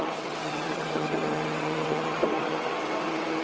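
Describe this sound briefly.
Firewood processing machinery running: a steady motor hum, with occasional knocks of split wood tumbling in a rotating drum cleaner and moving along a conveyor.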